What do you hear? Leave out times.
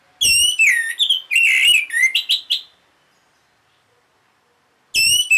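Orange-headed thrush singing.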